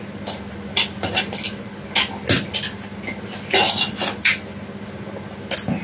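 A steel spoon scraping and clinking against a steel plate while scooping up fried rice: a scatter of short, sharp clicks, the loudest about two and a half seconds in, with a longer scrape near the middle.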